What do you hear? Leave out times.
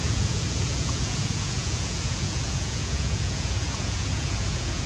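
Steady outdoor noise.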